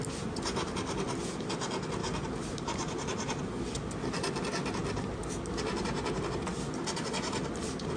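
Plastic scratcher tool scraping the coating off a lottery scratch-off ticket in runs of quick short strokes, fairly faint.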